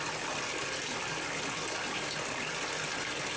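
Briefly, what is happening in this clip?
Water running steadily into a bathtub.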